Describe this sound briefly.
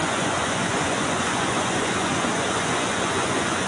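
River rapids rushing steadily over and between boulders, a constant roar of white water.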